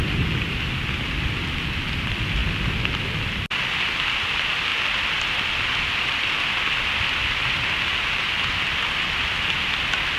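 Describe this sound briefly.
Rain falling steadily with an even hiss during a thunderstorm.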